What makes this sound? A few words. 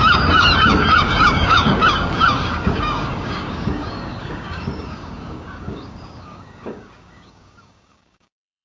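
goose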